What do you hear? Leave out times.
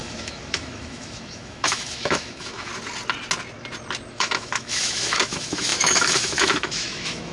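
Scattered sharp clicks and light taps of wires, metal spade terminals and pliers being handled on a plywood table.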